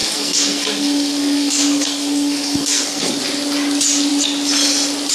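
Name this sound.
milking machine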